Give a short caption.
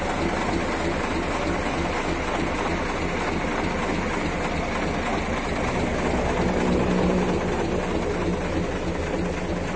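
Mitsubishi Fuso dump truck's diesel engine idling steadily.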